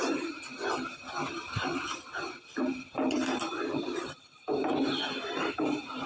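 A spoon stirring and scraping sugar and water around a cooking pot, in irregular strokes, while the sugar dissolves for syrup.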